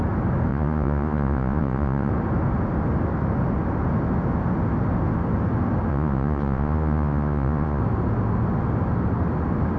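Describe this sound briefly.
Embraer E145 regional jet in flight: the steady noise of its two rear-mounted Rolls-Royce AE 3007 turbofans and the rushing airflow, heard from inside the aircraft, with a low hum underneath.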